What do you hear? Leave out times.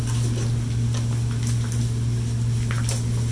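Steady low hum of room tone, with a few faint light ticks scattered through it.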